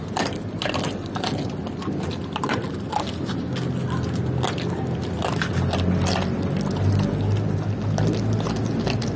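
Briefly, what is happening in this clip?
German Shepherd chewing raw chicken feet, the bones giving sharp, irregular crunches that come in quick runs.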